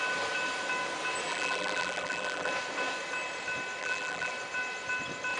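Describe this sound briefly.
Railroad grade-crossing warning bells ringing in a steady, pulsing ring while the crossing gates rise behind a departing freight train.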